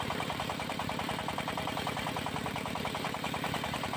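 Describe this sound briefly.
Diesel-driven mobile circular sawmill running steadily, its large blade ripping a teak log lengthwise into a square post over an even engine rhythm.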